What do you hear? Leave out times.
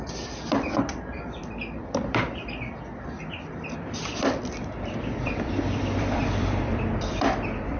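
A kitchen knife knocking against a wooden cutting board while bitter melon is split and cut: about six sharp knocks at irregular intervals, two of them in quick succession.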